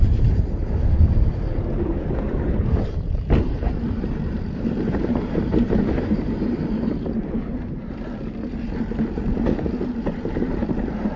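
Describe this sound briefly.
2019 Santa Cruz Blur carbon full-suspension mountain bike rolling along a dirt singletrack: tyre noise on packed dirt and wind rumble on the mounted GoPro's microphone.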